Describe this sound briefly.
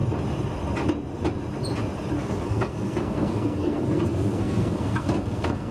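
A narrow-gauge railway coach running along the track, heard from the rear coach: a steady rumble of wheels on rail, with scattered clicks from the rail joints.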